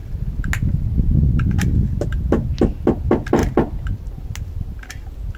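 Hammer driving a nail into a wooden cladding board: a quick run of about six blows, roughly four a second, about halfway through, with a few lighter taps and knocks around it over a low rumble.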